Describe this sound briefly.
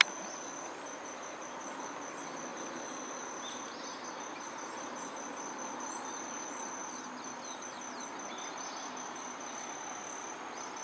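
An insect's steady, high, finely pulsed trill over a faint outdoor hiss.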